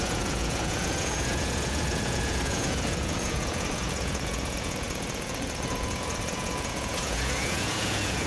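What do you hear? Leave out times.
Car engine running steadily.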